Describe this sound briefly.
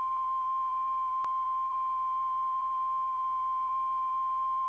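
Television line-up test tone of the kind played with colour bars.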